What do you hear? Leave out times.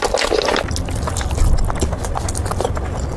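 Close-miked eating of mutton curry and rice.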